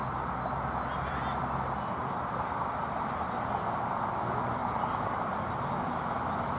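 Steady outdoor background noise, with faint distant voices and a few faint bird chirps.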